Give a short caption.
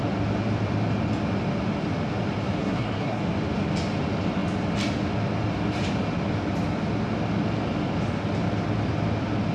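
Menumaster commercial microwave oven running with a steady hum, with a few faint ticks.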